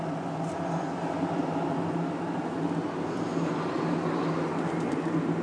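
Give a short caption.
Steady engine and tyre noise of a car in motion, heard from inside the cabin.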